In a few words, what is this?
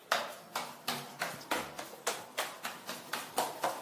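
footsteps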